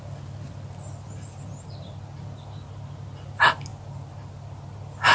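Two short breaths close to the microphone, about a second and a half apart, the second a little longer, over a faint steady low hum.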